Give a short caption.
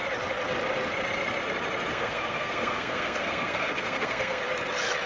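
Traxxas Summit RC truck's electric motor and drivetrain whining as it drives, the pitch rising and falling with the throttle.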